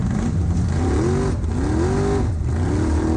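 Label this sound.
race car engine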